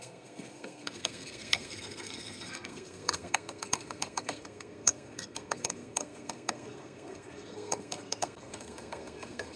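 A utensil stirring cake batter in a ceramic bowl: a stretch of scraping, then a run of sharp, irregular clinks, several a second, as it knocks against the bowl.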